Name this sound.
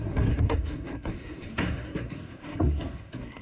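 hooves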